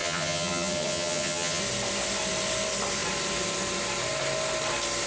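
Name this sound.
electrocautery unit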